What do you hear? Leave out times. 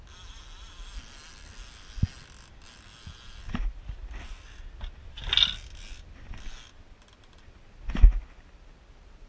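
Electric downrigger lowering its weight, the cable paying out off the spool with a mechanical run that stops and starts. A few sharp knocks cut through it.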